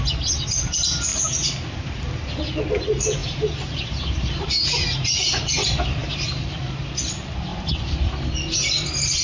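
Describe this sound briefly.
A flock of house sparrows chirping.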